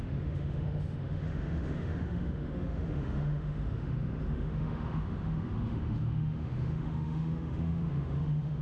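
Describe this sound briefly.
Road traffic alongside: the engines of passing and idling cars and other vehicles, a loud deep hum whose pitch rises and falls as vehicles move.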